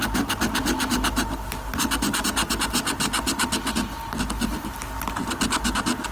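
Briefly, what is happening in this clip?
A coin scratching the coating off a scratchcard in quick, repeated strokes, several runs of scraping with short pauses between them.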